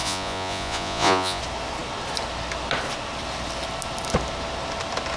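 A few sharp clicks and scrapes, the loudest about a second in, from a knife and gloved hands working at a plastic Lexus SC300 tail light, prying the lens away from the housing's oven-softened sealant.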